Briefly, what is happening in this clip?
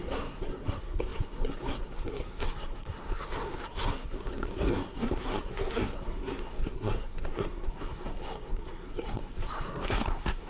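Close-miked biting and chewing of hard frozen ice pieces: continuous crunching and cracking with many sharp snaps, over a steady low hum.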